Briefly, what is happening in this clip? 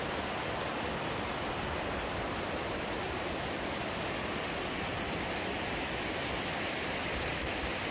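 Mountain creek rapids rushing steadily over flat rock ledges.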